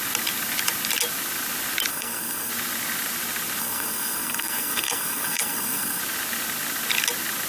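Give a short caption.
About a dozen sharp clicks and knocks at irregular intervals, a few of them doubled, over a faint steady hiss.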